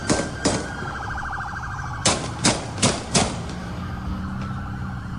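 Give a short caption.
Emergency-vehicle siren wailing in slow sweeps, rising and falling in pitch, over a steady street rumble.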